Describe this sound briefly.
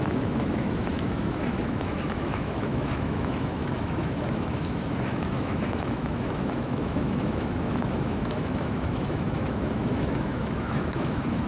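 Steady rain falling on wet tarmac, with scattered sharp drips and taps.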